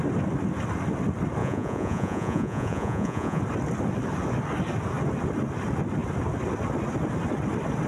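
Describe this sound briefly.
Wind rushing over the microphone of a moving motorcycle, with the bike's engine and road noise steady underneath.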